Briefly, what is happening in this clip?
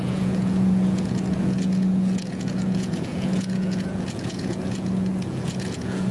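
Steady low hum over a constant rushing noise, the sound of open refrigerated display cases and store ventilation, with faint clicks and rustles over it.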